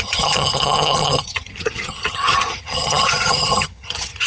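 Close mouth noises of eating ice cream: chewing and crunching a wafer cone and slurping from a cup, in two soft stretches about a second long each.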